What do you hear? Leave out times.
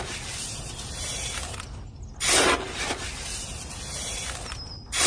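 Dry sand and cement being scooped and poured from small metal buckets.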